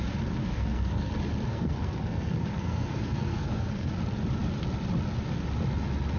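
Steady low rumble of a vehicle's engine and tyres heard from inside its cabin as it rolls slowly along a wet road.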